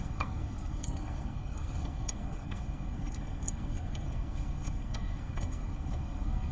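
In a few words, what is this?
bolts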